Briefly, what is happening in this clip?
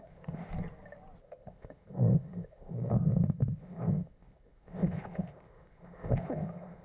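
Water sloshing and gurgling around a submerged camera, in irregular surges.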